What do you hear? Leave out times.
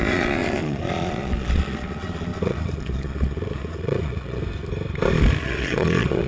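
Honda TRX450R quad's single-cylinder four-stroke engine idling steadily.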